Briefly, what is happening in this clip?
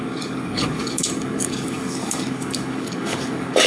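Channel-lock pliers scraping and clicking against a Nissan 350Z's washer fluid level sensor as it is forced out of its tight rubber grommet, over a steady low hum.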